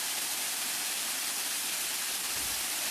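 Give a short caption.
Steady, loud rushing hiss of running water, like a nearby stream or waterfall.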